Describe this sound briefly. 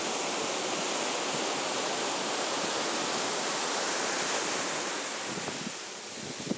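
Ocean surf breaking on a sandy beach.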